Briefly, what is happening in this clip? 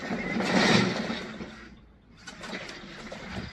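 Brushless electric drive motors and rubber tracks of a remote-controlled tracked mowing robot as it drives and turns, the gasoline cutting engine not yet running.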